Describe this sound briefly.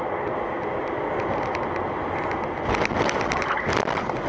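Steady road and engine noise inside a moving car.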